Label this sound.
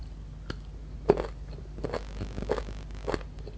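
eggplant chewing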